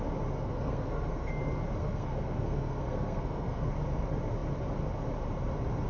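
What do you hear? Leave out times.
Steady low rumble of a car running in deep street floodwater, heard from inside its cabin.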